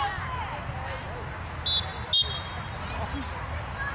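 Referee's whistle blown in two short blasts about half a second apart near the middle, the second louder, over faint sideline voices.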